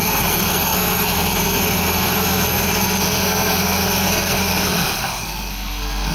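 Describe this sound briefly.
Caterpillar D7R bulldozer's diesel engine working under load as it pushes into brush.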